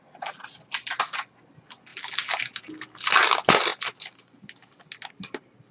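Trading cards and plastic card holders being handled: irregular rustling and crinkling with small clicks, swelling about halfway through to the loudest stretch with one sharp click.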